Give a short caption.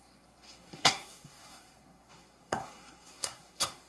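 Chef's knife chopping peeled garlic cloves on a wooden cutting board. It starts with a few scattered knocks.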